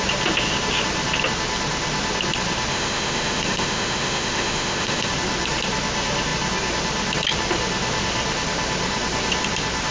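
Scattered computer mouse clicks over a steady hiss with a faint hum; the sharpest click comes about seven seconds in.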